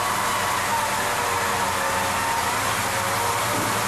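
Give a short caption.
Motors of a homemade six-axis motion control camera rig running as they drive the camera to its next position.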